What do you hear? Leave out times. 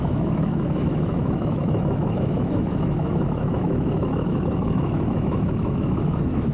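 Steady motor hum, unchanging throughout.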